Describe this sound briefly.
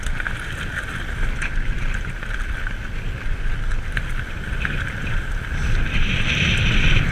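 Specialized Kenevo e-mountain bike riding fast down a gravel trail: tyres rumbling over loose stones, with rattles and sharp knocks from the bike over bumps and wind on the microphone. A steady high whine runs underneath.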